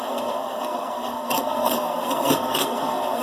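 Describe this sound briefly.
Scalpel blade cutting and scraping through the tape and cardboard of a tightly wrapped parcel: a few short scrapes and light clicks.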